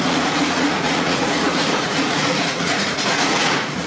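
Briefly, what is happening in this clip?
Chevrolet ZZ502 big-block V8, built to 11.2:1 compression, running loud on its first start-up, its sound swelling and falling again and again over a steady running note.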